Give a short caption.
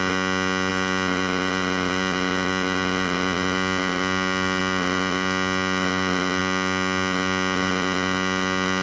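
MIG welding arc from a DIY CNC welding rig running a continuous weld, heard as a steady, even electrical humming buzz.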